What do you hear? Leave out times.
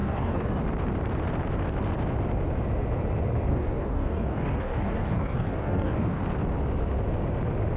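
Motorcycle engine running under way.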